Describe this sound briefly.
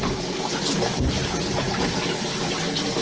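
Steady rushing, water-like noise, with a few scattered knocks and clicks.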